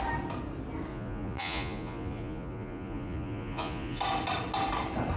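Metal parts of a plant stand clinking as they are handled and fitted together by hand: one sharp ringing clink about one and a half seconds in, then a quick run of clinks near the end.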